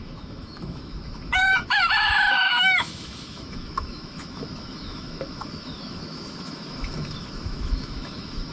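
A rooster crowing once, about one and a half seconds in: a short first note, then a long drawn-out call, about a second and a half in all. A steady high-pitched hum runs underneath.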